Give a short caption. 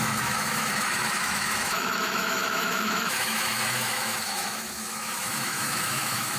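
Hand-cranked 3D-printed plastic gearbox with a 512:1 ratio whirring loudly as its gear train spins at high speed.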